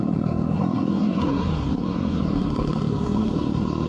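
2010 Yamaha WR250R's 250 cc single-cylinder four-stroke engine running steadily while the bike is ridden along the road. Its note dips and climbs back once a little under two seconds in.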